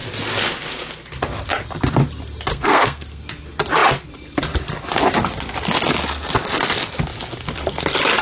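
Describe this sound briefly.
Plastic shrink wrap crinkling and tearing as it is stripped off sealed boxes of trading cards, with card packs rustling as they are handled and stacked. The crinkling comes in irregular bursts, some much louder than others.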